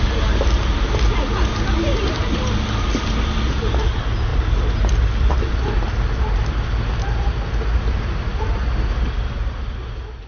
small diesel train arriving at the platform in Skoki
Gmina Skoki, Poland, 29 March